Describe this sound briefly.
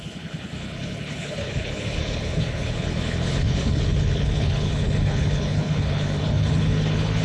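John Deere tractor's diesel engine running steadily while plowing.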